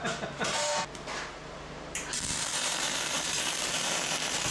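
A few metal clanks, one ringing briefly. Then, about two seconds in, a MIG welding arc strikes and crackles steadily on the steel of the power hammer's frame, stopping just before the end.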